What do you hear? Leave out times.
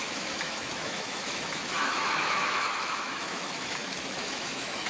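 Microwave popcorn packing machine running steadily: a dense mechanical clatter from its bag-forming and sealing mechanism.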